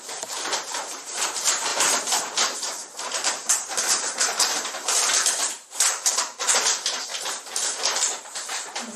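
Dense, rapid crackling and rustling close to the microphone, like plastic or paper being handled, which stops suddenly near the end.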